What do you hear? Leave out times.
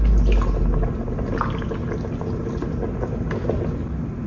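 Soup broth being ladled from a stockpot and poured into a glass bowl of noodles: liquid pouring and splashing, with small clicks of the ladle against pot and glass.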